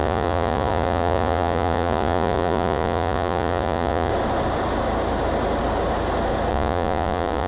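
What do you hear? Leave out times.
Cockpit noise of a Thorp T-211 on final approach to land: its Jabiru 3300 six-cylinder air-cooled engine and propeller running, with a steady rush of airflow.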